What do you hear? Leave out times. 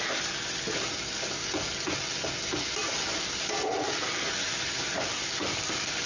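Rice frying in a metal pot with a steady sizzle, stirred with a metal spatula that scrapes and clicks against the pot many times.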